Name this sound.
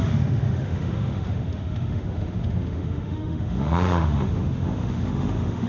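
car engine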